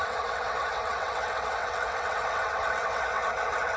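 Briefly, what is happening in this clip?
HO scale model diesel locomotives, a GP38 leading, running slowly along the track: a steady mechanical running sound that grows slowly louder as they approach.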